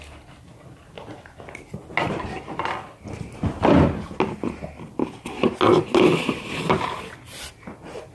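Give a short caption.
A small dog eating noodles from a plastic bowl held up to it.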